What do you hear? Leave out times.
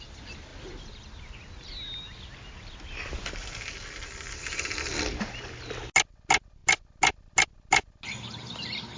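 Outdoor evening ambience with birds chirping.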